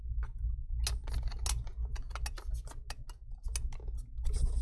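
Quick irregular clicks and taps, several a second, of fingers and a plastic prying tool handling the newly fitted CPU fan inside an opened MacBook Air A1466. There is a short rustle near the end.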